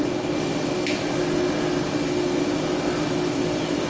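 A single short click about a second in, fishing-line clippers snipping off the tag end of a freshly tied blood knot, over a faint steady hum.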